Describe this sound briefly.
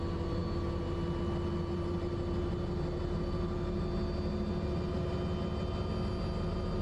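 Helicopter's turbine engine and rotor running on the ground before take-off: a dense low rotor drone under a turbine whine that rises slowly in pitch.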